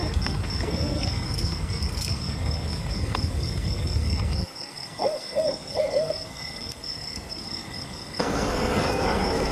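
A bird calling: a quick run of about four short hoots, each rising and falling in pitch, about halfway through, with fainter calls at the start. A steady low rumble underneath stops about four and a half seconds in, and a broad hiss comes in near the end.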